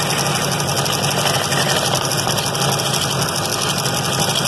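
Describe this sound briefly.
Scroll saw running faintly and steadily, its blade cutting along a pattern line in a thick wood blank, with a low motor hum.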